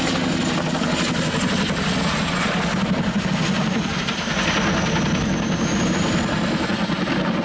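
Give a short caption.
Boeing CH-47 Chinook tandem-rotor helicopter flying a steep banking turn, its twin rotors beating rapidly over the whine of its turboshaft engines.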